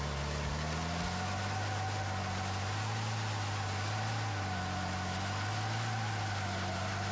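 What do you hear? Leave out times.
Race truck's diesel engine running hard on track.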